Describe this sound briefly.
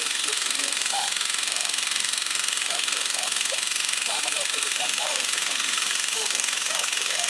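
Several modified garden tractor engines running steadily at idle in a staging line, a constant loud mechanical drone with no revving. People talk nearby over the engines.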